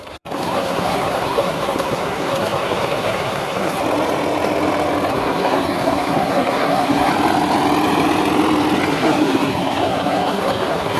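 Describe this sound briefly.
Sonalika DI 750 tractor's diesel engine working under load as it pulls a rotavator through dry soil.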